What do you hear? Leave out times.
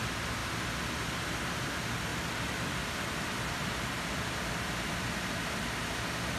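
Industrial double-sided 1300 mm wide belt sanding machine running, a steady whir of its motors and abrasive belts.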